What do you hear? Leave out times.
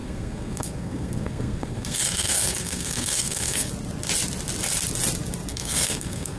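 Red sauce sizzling and crackling in a tiny hot metal pan as it is spooned in and stirred with the food.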